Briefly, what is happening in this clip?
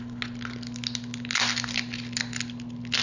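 Bites into crispy batter-fried lobster tail, close on the microphone.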